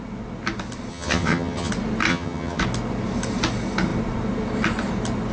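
Irregular clicking of a computer keyboard and mouse, about a dozen short sharp clicks starting about a second in, over a faint low hum.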